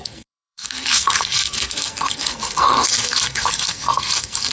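Stone pestle crushing fried onion, green chillies, dried red chillies and salt on a flat stone grinding slab (Bengali shil-nora). It is a dense crunching and scraping, with sharp cracks as the dried chillies break, starting about a second in.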